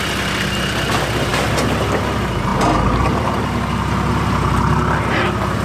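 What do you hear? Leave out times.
Off-road vehicle engines, a 4WD and quad bikes, running under load as they drive through a muddy boghole track.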